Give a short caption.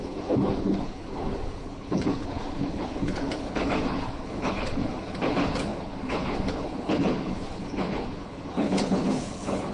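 Isumi 350 series diesel railcar running along the line, heard from inside the car.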